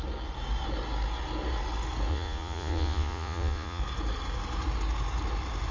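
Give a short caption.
Loud, steady deep rumble filling a concert arena as the show opens.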